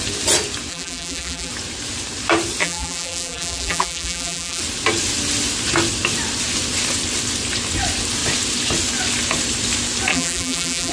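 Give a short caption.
Shredded cabbage and carrot sizzling in hot oil in a pan while being stir-fried with a wooden spatula.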